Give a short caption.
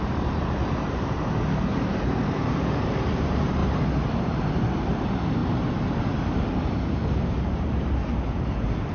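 City buses running close by over steady road-traffic noise: a continuous low rumble.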